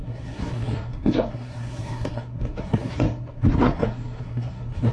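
Large cardboard box handled and turned on a tabletop: cardboard scraping across the surface, with several knocks and a louder thump about three and a half seconds in. A steady low hum runs underneath.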